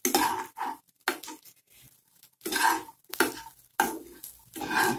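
Metal spoon scraping and clinking against a stainless steel wok while vegetables are stirred, in about six short strokes with a pause of about a second near the middle.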